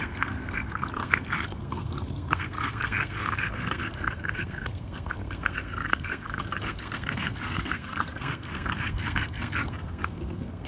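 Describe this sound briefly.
French bulldog panting in quick, short breaths while walking on a leash.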